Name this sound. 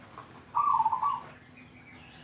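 zebra dove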